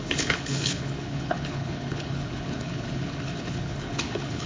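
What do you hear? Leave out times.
Tangled metal chains and beaded necklaces clicking and rustling as they are handled and pulled apart.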